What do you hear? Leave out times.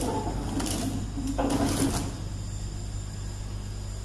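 YX-PF70 vertical powder and granule bagging machine running: a steady motor hum.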